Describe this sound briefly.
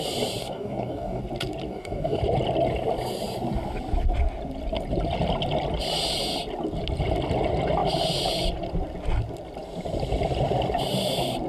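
Muffled underwater noise heard through a camera housing.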